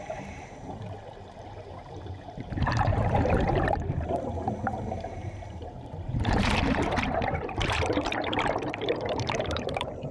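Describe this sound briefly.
Underwater scuba breathing.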